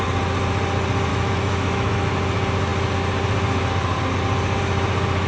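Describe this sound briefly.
Engine of a mobile flash-butt rail welding machine running steadily with a low hum.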